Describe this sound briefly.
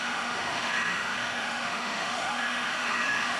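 Hot-air heat gun blowing steadily, a rush of air with a low hum and a faint high whine from its fan, as it heats the edges of a tablet to soften the screen adhesive.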